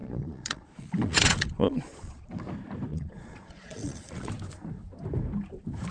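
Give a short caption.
Wind gusting on the microphone and scattered handling knocks.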